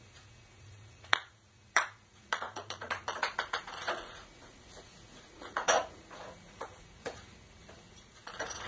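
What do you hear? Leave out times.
A small hard ball bouncing on a tile floor.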